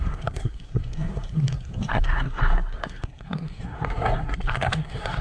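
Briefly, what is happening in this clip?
Underwater sound picked up through a diver's camera housing.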